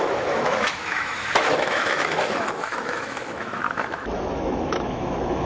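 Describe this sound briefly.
Skateboard wheels rolling over concrete, broken by several sharp clacks of the board hitting the pavement.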